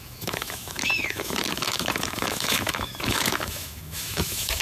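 Crinkling and rustling of a bath wipe being handled, with handling noise as the phone is moved. It comes as a run of irregular crackles and taps, loudest about three and a half seconds in.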